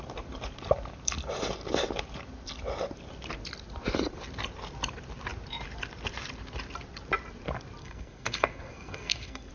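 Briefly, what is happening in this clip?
Close-miked eating.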